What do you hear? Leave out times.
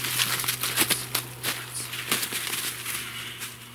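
Rustling and crinkling of a groundsheet and foam sleeping pad as a person settles onto it and a dog steps across it, a string of small irregular crackles.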